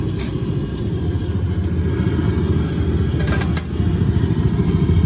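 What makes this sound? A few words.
street traffic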